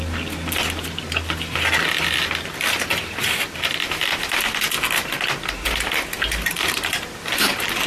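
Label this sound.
plastic fork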